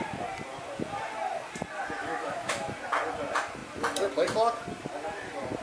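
Indistinct voices of people on a football sideline talking and calling out, not forming clear words. A handful of sharp clicks stand out in the middle, between about two and a half and four and a half seconds in.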